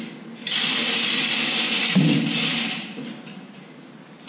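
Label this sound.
power tool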